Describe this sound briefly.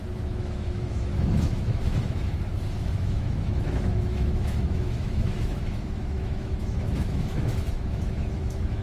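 Cabin sound of a Hyundai New Super Aero City city bus under way: the low drone of its CNG six-cylinder engine with road noise and the knocks and rattles of the cabin fittings.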